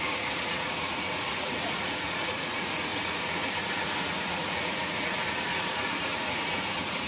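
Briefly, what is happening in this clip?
Band sawmill running and cutting lengthwise through a large log, a steady sawing noise.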